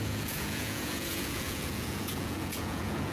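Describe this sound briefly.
Sharp ES-X905 9 kg top-load washing machine on its spin cycle: a steady motor and drum hum with a few scattered light ticks. It is spinning properly, the E2 error cured by replacing the water level sensor.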